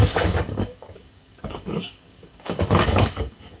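Cardboard mailer box being handled as its flaps are folded open: a few short rustles and scrapes with quiet gaps between.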